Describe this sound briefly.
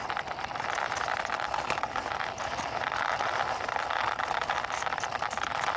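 Plastic wheels of a toy tank rolling over rough concrete as it is pushed by hand: a continuous gritty rolling rattle of fine clicks that swells and eases with each push.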